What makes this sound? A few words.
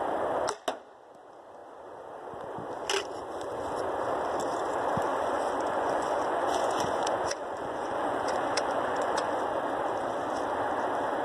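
launcher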